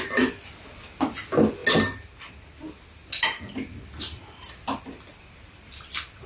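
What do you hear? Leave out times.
Chopsticks and a metal spoon clinking and scraping irregularly against bowls, a plastic container and a metal serving tray as food is picked up, with the mouth sounds of eating in between.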